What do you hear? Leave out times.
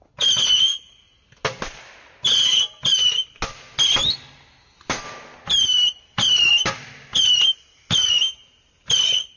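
Firecrackers going off inside a closed metal oven.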